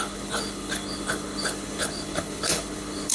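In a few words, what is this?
sewing machine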